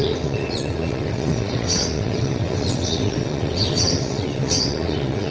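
Small birds chirping in short high notes, about one a second, over a steady low background hum.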